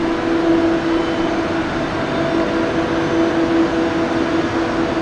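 Steady hum of an electric airport express train standing at the platform with its doors open: a drone holding one pitch over an even hiss.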